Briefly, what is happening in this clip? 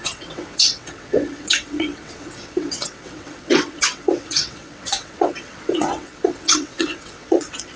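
A person chewing boiled egg and rice close to the microphone.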